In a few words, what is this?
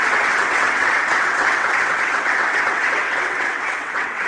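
applause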